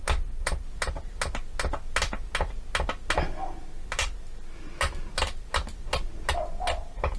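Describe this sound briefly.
Long flat clay blade chopping a block of polymer clay into crumbs.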